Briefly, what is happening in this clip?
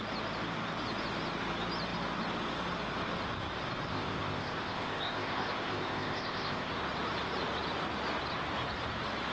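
Steady rumble of motor traffic, with engine hums that come and go at different pitches.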